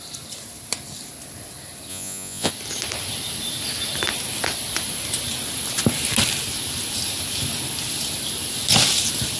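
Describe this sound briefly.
Leaves and twigs of a green plum tree rustling as plums are picked by hand, with scattered sharp snaps and clicks.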